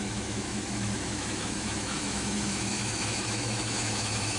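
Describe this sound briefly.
1984 Chevrolet C10 pickup's small-block V8 idling steadily.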